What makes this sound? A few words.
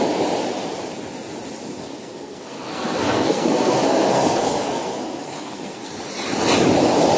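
sea waves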